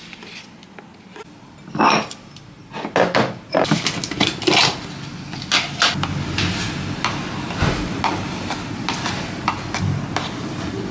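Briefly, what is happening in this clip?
Kitchen clatter.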